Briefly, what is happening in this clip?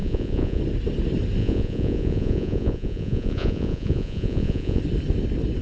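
Wind buffeting the microphone of a camera on a mountain bike at speed, with tyre noise from the paved road: a loud, steady, low rushing sound.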